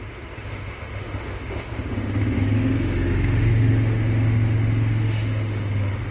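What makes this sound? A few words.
hot air gun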